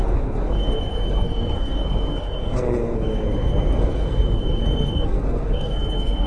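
Heavy truck cab at highway speed: steady diesel engine and road rumble. About two and a half seconds in, the engine note falls as the truck slows onto the exit ramp. A thin high beep sounds again and again in long pulses with short gaps.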